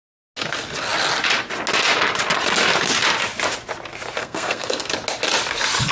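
Protective paper wrap being peeled off the underside of a MacBook Pro, crinkling and rustling with many sharp crackles, starting after a brief silence at the start.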